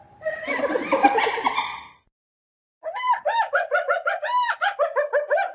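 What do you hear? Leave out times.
Spotted hyena giggling: long runs of rapid, high, rising-and-falling yelping notes in separate bouts with short pauses between them.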